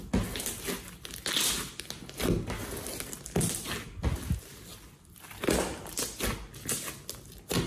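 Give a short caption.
A large glossy slime being kneaded, squeezed and poked by hand, giving irregular wet squelches in clusters with short quieter pauses.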